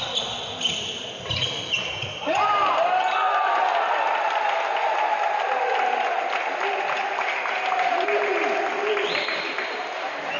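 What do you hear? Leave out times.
Badminton doubles rally.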